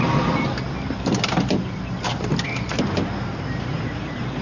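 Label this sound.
car door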